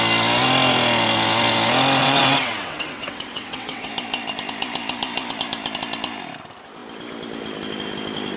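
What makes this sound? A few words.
chainsaw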